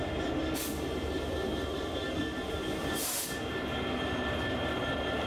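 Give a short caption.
GB Railfreight Class 66 diesel locomotive 66763, with its EMD two-stroke V12 engine, running steadily as it hauls coaches slowly past.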